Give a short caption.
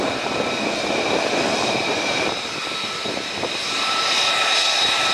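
Jet engines of a formation of F-35 fighters and transport aircraft taxiing.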